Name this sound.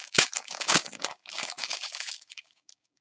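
foil wrapper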